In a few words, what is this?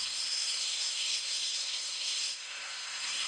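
angle grinder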